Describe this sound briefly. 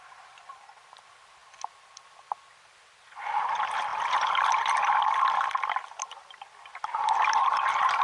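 A diver's exhaled gas bubbling up underwater.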